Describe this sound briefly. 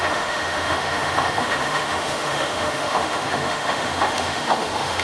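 Gas stove burner running under a steel pot of water with peas being blanched: a steady low hum with faint scattered ticks as the water heats back toward the boil.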